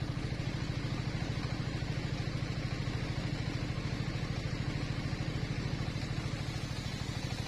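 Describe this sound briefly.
Engine-driven table circular saw running steadily, its motor pulsing fast and even under the hiss of the blade as it rip-cuts a long wooden board fed lengthwise.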